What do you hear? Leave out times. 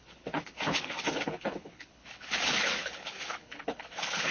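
Black plastic bin bag rustling and crinkling as rubbish and food packaging are picked up off the floor and stuffed in, with irregular knocks and clatters of items dropping.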